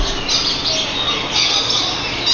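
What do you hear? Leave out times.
A flock of lorikeets giving short, shrill screeching calls over and over, several birds calling at once.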